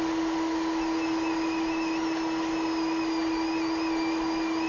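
A steady hum at a single pitch, with a fainter high whine that wavers slightly in pitch and comes in about a second in.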